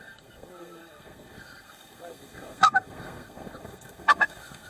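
A flock of white-fronted geese calling, many faint high yelps overlapping, with a loud close double honk about three seconds in and another just past four seconds.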